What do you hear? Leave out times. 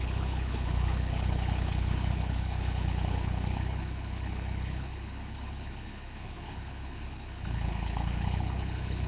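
Eicher 480 tractor's diesel engine running steadily as it pulls through deep paddy-field mud on cage wheels.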